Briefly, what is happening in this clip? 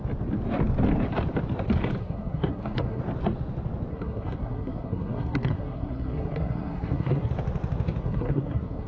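Steady wind rumble on the microphone, with scattered sharp clicks and knocks as a caught fish and fishing tackle are handled on a plastic kayak.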